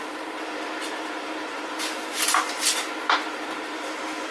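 Dry, papery onion skin crackling as it is peeled off with a kitchen knife: a few short rustles about two seconds in, then a sharper crackle.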